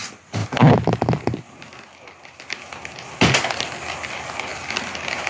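A short burst of crackling and rustling about half a second in. Then, about halfway through, a steady hiss with fine crackles cuts in suddenly and carries on.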